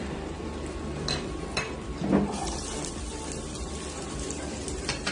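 Chopped garlic going into hot cooking oil in a stainless steel pot, sizzling from about two and a half seconds in as it is stirred, with several sharp clinks of a utensil against the pot.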